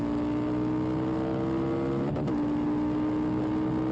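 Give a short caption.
Cruiser motorcycle engine accelerating hard under full throttle through the gears, heard from on the bike with wind rush.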